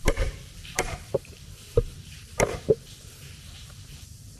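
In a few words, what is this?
hammer and pickaxe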